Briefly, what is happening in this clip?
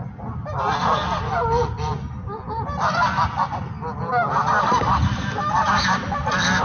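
Geese honking in several bouts of rapid calls, with short pauses between them.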